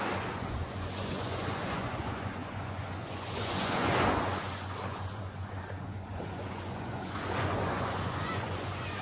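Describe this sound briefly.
Small ocean waves lapping and washing up a sandy beach.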